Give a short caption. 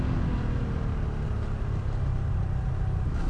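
Honda CT125 Hunter Cub's air-cooled single-cylinder four-stroke engine running on the move. Its pitch rises and falls several times as it speeds up and changes gear, over a steady low rumble.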